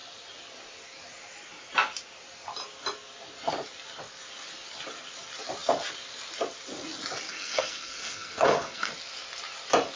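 Wooden spatula stirring and scraping sliced potatoes in a metal kadhai, with irregular knocks and scrapes against the pan starting about two seconds in, the loudest one late on. Under them is a light sizzle of the potatoes frying in oil on a medium flame.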